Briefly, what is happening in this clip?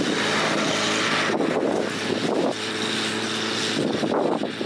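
Small Komatsu crawler bulldozer's diesel engine running as the blade pushes a pile of dirt.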